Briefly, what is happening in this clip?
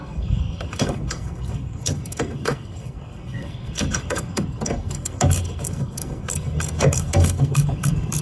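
Ratchet wrench clicking in short runs of rapid clicks as the bolts holding the fuel lift pump are tightened.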